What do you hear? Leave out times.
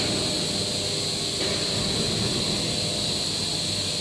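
A CNC vertical machining center milling a metal block under flood coolant: steady cutting and spindle noise mixed with the hiss of coolant spray.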